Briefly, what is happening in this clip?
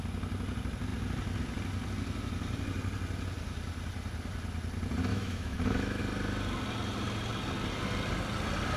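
Can-Am Outlander ATV engine running at low speed as it is ridden, its note shifting a little with the throttle.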